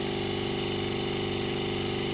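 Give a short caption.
Electric vacuum pump running steadily with a pulsing hum, pulling vacuum on a bag over a fibreglass layup.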